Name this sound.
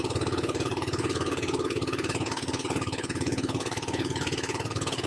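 boat engine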